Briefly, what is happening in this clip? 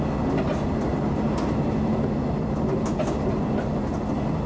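Running noise heard inside a JNR 381 series electric train car moving at speed: a steady low rumble of wheels on rail with scattered short clicks from the track.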